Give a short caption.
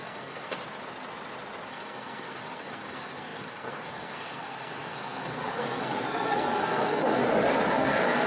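Low-floor articulated tram running past close by on curving track.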